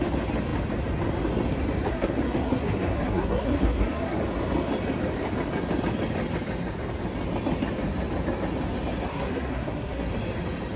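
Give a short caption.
Freight cars of a long mixed freight train rolling past.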